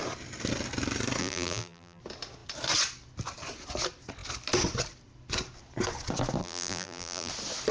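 A blade slitting open a sealed cardboard case, a long tearing cut, then the cardboard flaps being pulled open and handled, with scrapes and a sharp knock about four and a half seconds in.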